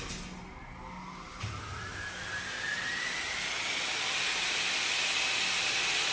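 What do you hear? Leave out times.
Loud, engine-like mechanical roar.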